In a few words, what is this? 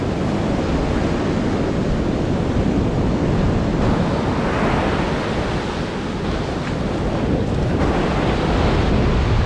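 ocean surf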